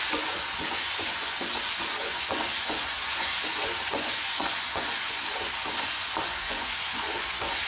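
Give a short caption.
Chopped onions frying in oil in a pan: a steady sizzle, with a spatula scraping and tapping now and then as they are stirred.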